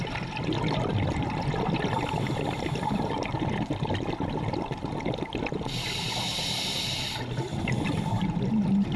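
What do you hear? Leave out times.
Scuba diver breathing through a regulator underwater: a short hiss on each inhale.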